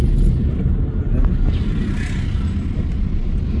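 Steady low rumble of a car driving, the engine and road noise heard from inside the cabin.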